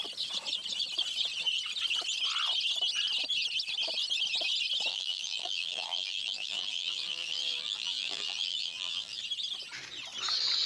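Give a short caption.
Chickens clucking in a coop, with some wing flapping.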